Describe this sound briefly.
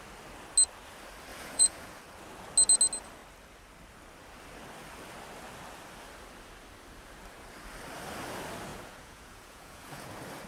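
Workout-timer countdown beeps.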